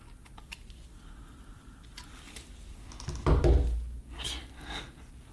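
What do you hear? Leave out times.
Small metal parts of a smoke detector clicking and scraping as they are handled and screwed together.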